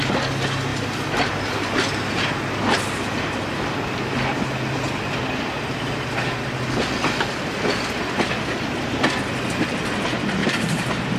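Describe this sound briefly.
Class 55 Deltic diesel locomotive's twin Napier Deltic two-stroke engines running with a steady drone as it hauls the train, heard from an open window of a coach behind it, with the coach wheels clicking over rail joints.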